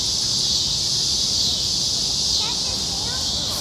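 Steady high-pitched chorus of crickets, with a faint distant voice calling a few times in the second half.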